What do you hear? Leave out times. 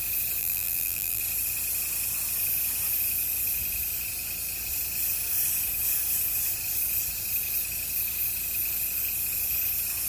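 Airbrush spraying paint: a steady hiss of air, with a steady high whine running beneath it.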